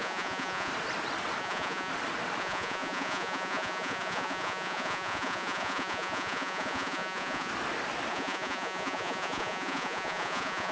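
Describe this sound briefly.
Waterfalls pouring into a pool: a steady, even rush of falling water, with a few faint high chirps now and then.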